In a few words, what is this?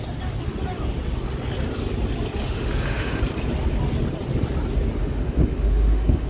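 road noise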